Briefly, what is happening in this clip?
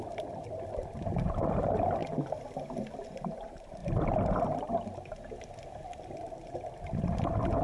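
Scuba diver breathing through a regulator underwater.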